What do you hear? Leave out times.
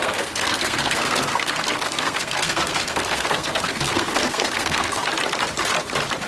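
Hailstorm: hailstones pelting a wooden deck and the ground in a dense, steady clatter of countless small hits.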